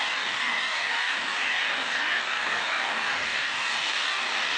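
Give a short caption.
Passenger trains passing close at speed on an electrified main line: the steady rush and rumble of coaches rolling by, with repeated wheel clicks over the rail joints and some wheel squeal.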